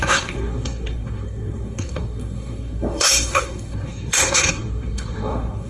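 Metal ladle clinking against a stainless steel pot and a metal plate while curry is served: a few short clinks, the loudest about two and a half seconds in, then a quick pair.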